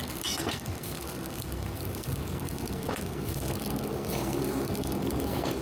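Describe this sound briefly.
Marinated whole rats sizzling on a wire grill over charcoal. Metal tongs click against the grate now and then.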